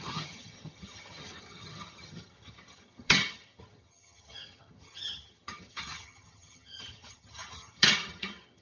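A push broom knocking and scuffing on a wooden floor as a raccoon grabs and tumbles with it. Soft scattered rustles are broken by two sharp knocks, about three and about seven and a half seconds in.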